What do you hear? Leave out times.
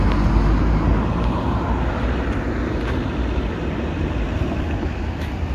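Town street ambience: a steady low rumble of distant traffic.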